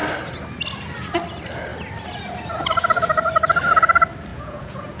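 A bird calling in a rapid run of short pitched notes, about ten a second, growing louder for over a second and then stopping abruptly.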